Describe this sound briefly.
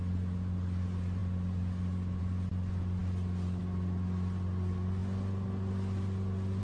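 Outboard motor of a small aluminum jon boat running steadily under way.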